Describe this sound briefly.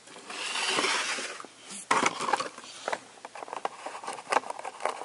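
Blister-packed Hot Wheels cards being handled and set down on a table: irregular bursts of rustling card and plastic, with sharp clicks and taps in between.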